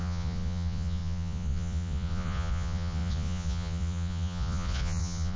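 RC race cars running around the track, their motors giving faint high whines that rise and fall as they pass, over a steady low hum. There are a couple of sharp clicks about four and a half seconds in.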